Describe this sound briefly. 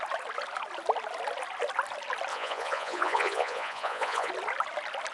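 Saltwater aquarium water trickling and bubbling steadily: a dense, even patter of small splashes with no low rumble.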